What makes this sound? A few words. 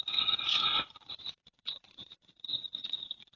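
ferro rod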